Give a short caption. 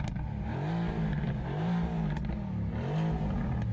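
BMW E92 M3's S65 4.0-litre V8 with a muffler delete, heard from inside the cabin.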